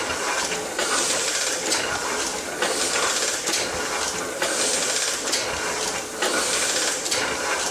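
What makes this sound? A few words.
printing press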